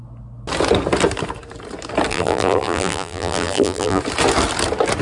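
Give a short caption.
Packing and handling noises.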